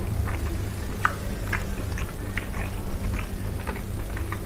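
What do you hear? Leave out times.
Close-up mouth sounds of a person chewing soft rice and fish curry.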